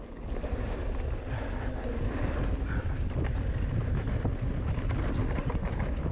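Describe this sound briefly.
Wind buffeting the camera's microphone, with mountain bike tyres running over a loose dirt trail and scattered clicks and rattles from the bike.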